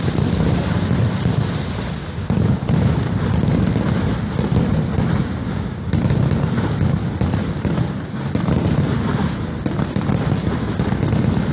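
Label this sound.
fireworks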